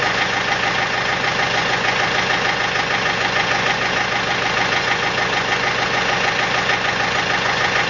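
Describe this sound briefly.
An engine idling steadily with an even drone.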